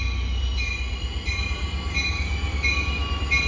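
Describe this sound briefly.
Caltrain diesel locomotive and passenger cars pulling into a station and stopping.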